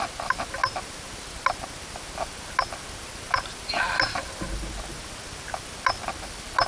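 Scattered sharp clicks and ticks, one or two a second at irregular spacing, from the spinning reel and rod tackle as a hooked fish is reeled in, with a short cluster of clicks a little past the middle.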